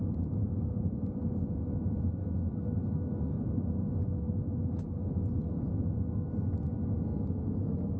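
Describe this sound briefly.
Steady cabin noise of an Airbus A320-232 on final approach with flaps extended: the drone of its IAE V2500 engines under a loud rush of air, with a faint steady hum throughout.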